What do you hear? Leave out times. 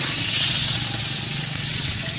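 Steady rushing of running water.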